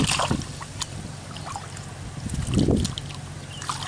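Hands splashing and sloshing in shallow muddy water while grabbing for fish. There is a sharp splash at the start, a softer slosh about three seconds in, and a few small wet clicks near the end.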